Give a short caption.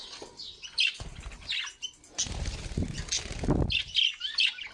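Budgerigars chirping and chattering in many short calls throughout, with a few loud bursts of wing flapping.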